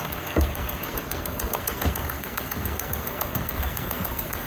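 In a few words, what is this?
toy steam engine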